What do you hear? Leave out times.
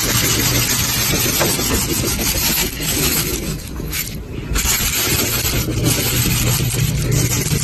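Small scent-booster beads shaken out of a plastic bottle onto carpet.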